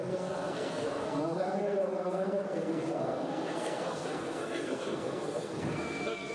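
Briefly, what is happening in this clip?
Men talking near the scoring table in a large sports hall, their voices echoing slightly over the hall's background murmur.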